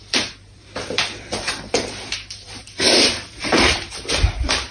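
Footsteps in shoes on a laminate wood floor: a string of light knocks about two a second, with a louder thump about three seconds in.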